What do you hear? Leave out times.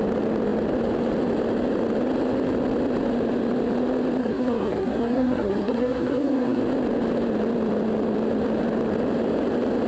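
Airflow of a hang glider in flight rushing over a wing-mounted camera: loud, steady wind noise with a low hum that wavers slightly in pitch.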